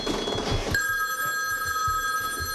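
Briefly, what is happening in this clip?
Old desk telephone's bell ringing in the standard ring-pause cadence.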